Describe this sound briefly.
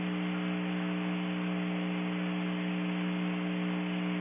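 A steady low hum with several overtones, unchanging throughout.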